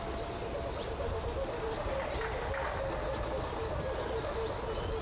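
Kite hummer (Thai sanu, a bow-shaped string noise maker on the kite) droning in the wind with a steady tone that pulses several times a second, over low wind rumble on the microphone.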